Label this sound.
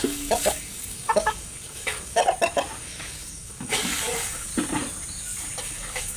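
chicken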